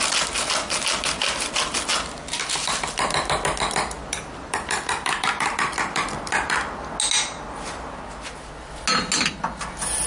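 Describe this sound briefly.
Eggs being beaten in a glass bowl.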